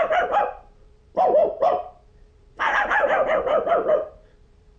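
A man imitating a chihuahua's bark with an inhaled, high-pitched voice: sharp 'wa' yaps in quick bursts, the longest run about three seconds in.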